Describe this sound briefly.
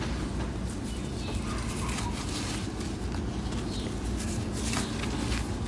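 Hand sifting and scraping through dry red dirt: loose soil and small clods trickling and crackling through the fingers, with a few sharper crunches.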